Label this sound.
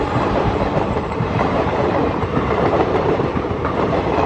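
train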